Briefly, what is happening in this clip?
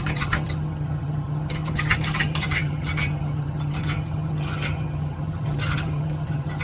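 Hand-pumped hydraulic bottle jack on a 20-ton shop press being worked under a load test.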